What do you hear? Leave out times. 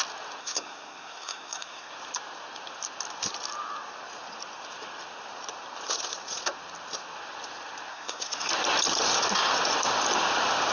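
Irregular sharp ticks and taps, some in quick little clusters.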